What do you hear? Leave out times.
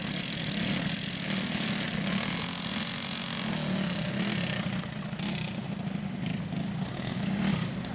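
Several racing go-karts' small engines running together as they lap a dirt track, a steady drone with a wavering engine note.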